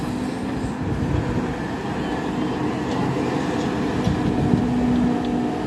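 SDLG crawler excavator's diesel engine running steadily under load while its bucket digs into soil, a continuous drone with a few held low tones.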